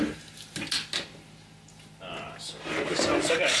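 A few light clicks and knocks as things are moved about in a hard plastic case. Near the end comes louder rustling as a soft tool bag is pulled out of the packed case.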